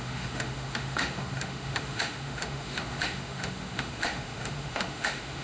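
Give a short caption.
Canon PIXMA iP2870S inkjet printer's mechanism working.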